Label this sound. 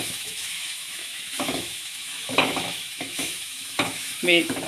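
stirring pan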